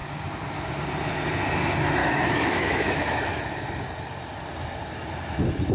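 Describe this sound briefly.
SKPL passenger railcar passing at speed through a station. Its running noise grows loud as it goes by and fades as it pulls away.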